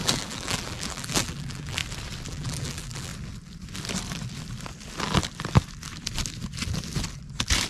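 Hand rustling and crackling through dry spruce needles, cones and twigs on the forest floor, with sharp snaps several times, the loudest about five and a half seconds in, as a porcini is worked loose and pulled up from the litter.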